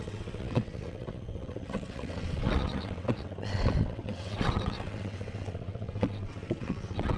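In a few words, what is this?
outboard motor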